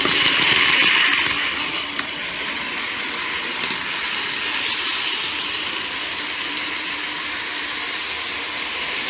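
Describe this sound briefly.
Battery-powered toy trains running on plastic Plarail-type track: a steady whirr of small motors with wheels rattling over the rails.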